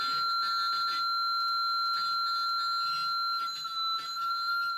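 Steady whistle from a Nooelec RTL-SDR receiver tuned in upper sideband onto a strong AM broadcast station's carrier. The carrier beats into a single pure tone, which shifts slightly in pitch about four seconds in as the tuning is nudged.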